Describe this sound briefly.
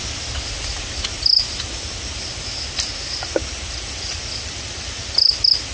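Night insects: a steady high-pitched drone.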